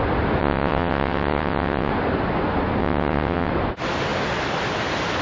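Steady rushing noise of blasted limestone sliding and tumbling down a quarry face just after the blast. About three and a half seconds in it cuts sharply to another stretch of the same even rushing noise.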